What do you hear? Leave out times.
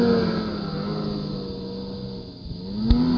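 Snowmobile engine revving up and down as the sled carves turns, its pitch rising and falling in several swells.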